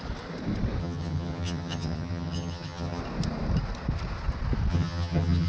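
Metal trad climbing gear (carabiners, nuts and cams on the harness rack) clinking in scattered light clicks as protection is handled and placed, with wind rumbling on the microphone.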